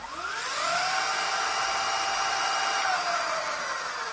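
Electric dirt bike's motor and chain drive, run by an EBMX X-9000 controller, free-spinning the lifted rear wheel under throttle. A whine that rises in pitch over the first second, holds steady, then falls as the wheel slows, over a rushing hiss.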